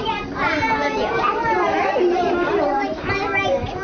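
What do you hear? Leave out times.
A group of young children all talking and calling out at once, their voices overlapping into a continuous chatter.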